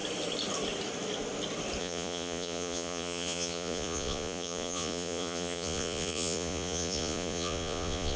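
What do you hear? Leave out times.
A steel ladle scraping and pressing thick wood apple pulp through a plastic tea strainer, with small clicks of metal on the strainer and juice dripping into a glass, over steady background noise.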